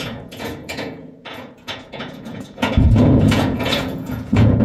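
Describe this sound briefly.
Irregular knocks and clatter.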